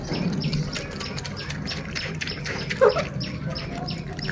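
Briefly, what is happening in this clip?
A pig and a baby monkey eating fried noodles from a tray.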